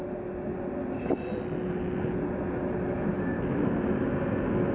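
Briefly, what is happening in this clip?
Electric freight train, headed by two electric locomotives, rolling past with a long string of wagons.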